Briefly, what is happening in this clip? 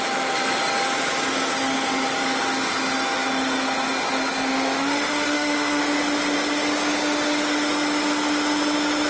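Four 70 mm eleven-blade electric ducted fans of an RC airliner whining at high power, with the pitch stepping up and down as the throttle changes.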